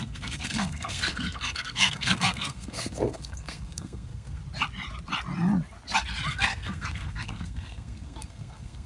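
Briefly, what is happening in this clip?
Two small black dogs, one of them a pug puppy, playing on a dry dirt path: panting and scuffling, with a few short low vocal sounds amid crackly scuffs on the dirt.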